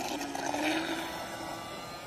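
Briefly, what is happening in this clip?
Tenshock brushless electric motor of a Mono 1 X-15 RC racing boat on a 3S LiPo whining, its pitch stepping up as the throttle opens.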